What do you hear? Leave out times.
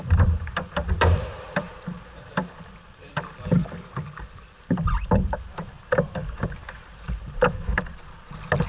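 Sea water slapping and sloshing against a kayak's hull and paddle in a narrow sea cave: a steady run of irregular sharp splashes and clicks over a low surging rumble that swells several times.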